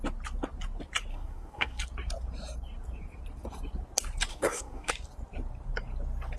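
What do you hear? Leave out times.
Close-miked chewing and biting of spicy stir-fried chicken wings and glutinous rice shoots: a steady run of short wet mouth clicks and smacks, over a low steady hum.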